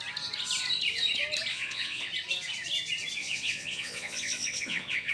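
Many caged green leafbirds (cucak ijo) singing at once: a dense, unbroken stream of overlapping high chirps and trills.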